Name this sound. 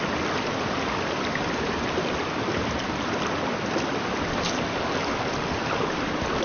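stream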